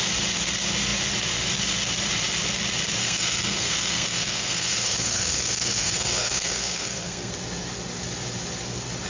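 Venison steaks sizzling in a hot cast iron skillet: a steady frying hiss that drops to a softer sizzle for the last couple of seconds.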